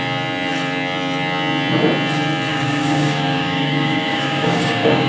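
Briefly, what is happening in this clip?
Electric hair clipper with a guard comb fitted, running with a steady buzz while cutting hair.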